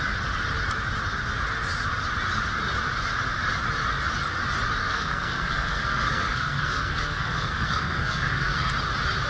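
Massed calling of a huge flock of blackbirds, all calling at once in a dense, unbroken din that holds steady throughout.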